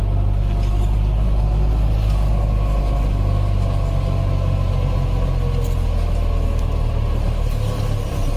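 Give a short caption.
Off-road jeep's engine running steadily as it drives along a forest track, a loud low drone whose pitch drifts slowly with speed.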